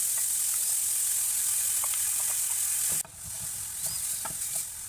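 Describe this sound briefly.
Chopped onions frying in hot oil in a stainless-steel kadai.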